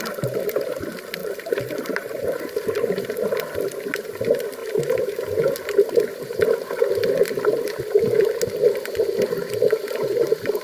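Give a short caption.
Muffled underwater water noise heard through a camera's waterproof housing.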